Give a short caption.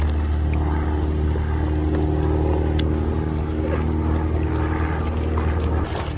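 A vehicle engine idling.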